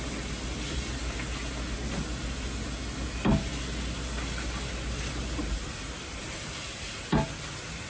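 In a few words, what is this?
dishes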